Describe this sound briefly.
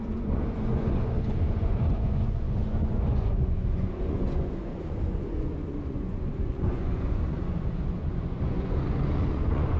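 Diesel engines of city buses running close by: a steady low engine drone whose pitch drifts up and down now and then.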